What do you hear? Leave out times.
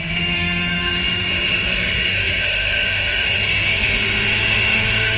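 Formula Mazda race car's rotary engine at full throttle, heard from the cockpit.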